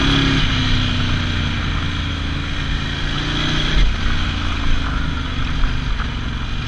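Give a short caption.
Ducati Scrambler 1100's air-cooled L-twin engine, heard on board while riding, rising and falling in pitch again and again as the throttle is opened and closed through the gears. A steady hiss of wind and tyres on gravel runs underneath.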